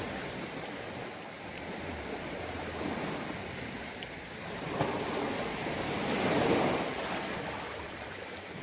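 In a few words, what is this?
sea waves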